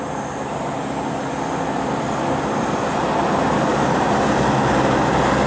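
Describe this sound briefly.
A motor vehicle passing close by.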